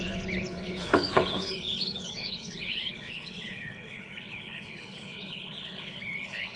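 Small birds chirping and twittering steadily in the background. There are two short, sharp knocks close together about a second in.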